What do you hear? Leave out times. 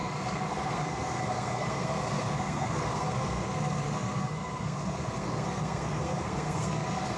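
Homemade waste oil burner running on a mix of used engine oil and vegetable oil.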